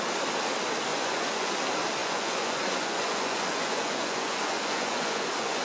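Fast-flowing mountain river rushing over rocks: a steady, loud rush of white water that fades down near the end.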